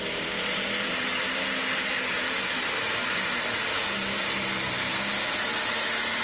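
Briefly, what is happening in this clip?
Turbocharged diesel pulling tractor running at full throttle while hauling a weight-transfer sled.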